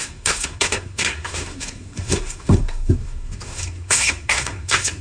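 A deck of tarot cards being shuffled by hand, overhand style: a quick run of soft card slaps and flicks, about three a second.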